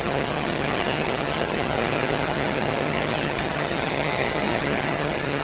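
Steady crowd babble: many indistinct voices talking at once, none clear enough to make out words.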